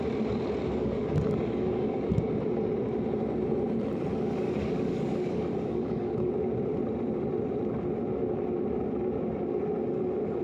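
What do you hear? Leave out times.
Motorcycle running at a steady cruising speed with road and wind noise, plus a few brief knocks from the ride.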